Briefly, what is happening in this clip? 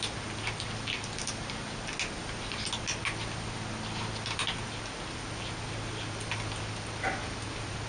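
Persian kittens crunching small pieces of dry chicken jerky: soft, irregular crunches and clicks, over a faint steady low hum.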